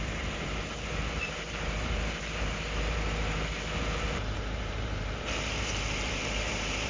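Boat engine running steadily under a wash of wind and water noise; the engine note shifts about four and a half seconds in.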